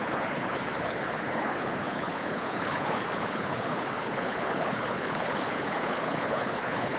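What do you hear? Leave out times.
Steady rushing water, a constant even roar like a fast stream or rapids.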